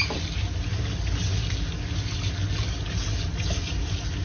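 Sink faucet running in a steady stream, the water splashing into the sink and over hands held under it.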